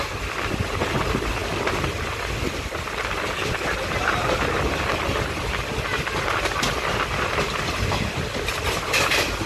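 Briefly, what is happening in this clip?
Passenger coach of a moving train, heard from an open window.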